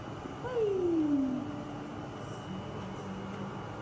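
Steady, even background noise like a fan or air conditioning running, with a thin high whine over it. About a second in, a person's voice makes one short falling sound.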